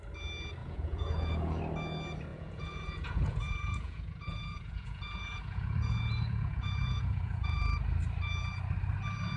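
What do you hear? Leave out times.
Dump truck diesel engines running at low speed.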